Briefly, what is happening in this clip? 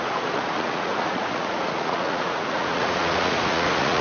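Rushing water of a fast stream running open under shelves of ice and icicles: a steady, even rush.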